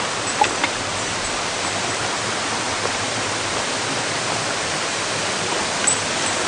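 Mountain stream rushing over rocks, a steady wash of water noise. A few light clicks come through briefly, twice near the start and once about six seconds in.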